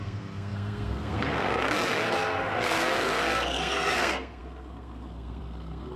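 A car's tyres squealing for about three seconds over a running engine, with a wavering pitch, cutting off sharply; after that the engine goes on with a steady low rumble.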